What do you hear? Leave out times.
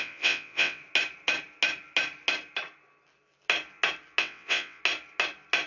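Blacksmith's hand hammer forging a red-hot steel bar on an anvil.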